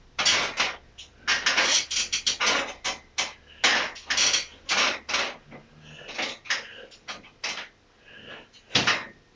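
A man breathing hard in quick, irregular gasps and puffs while straining through chin-ups, with a louder, deeper exhale near the end.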